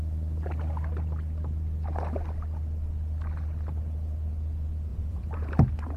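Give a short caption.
A hooked bass splashing and thrashing at the surface beside a kayak in several short bursts.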